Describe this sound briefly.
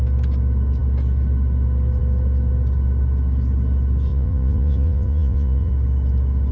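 Steady low drone inside the cabin of a Boeing 737-8 MAX taxiing, its CFM LEAP-1B engines at low taxi power with the air conditioning running, plus a faint steady whine over the hum.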